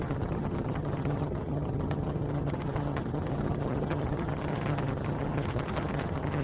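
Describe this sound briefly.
Strong wind buffeting the nest camera's outdoor microphone: a loud, steady low rumble of wind noise.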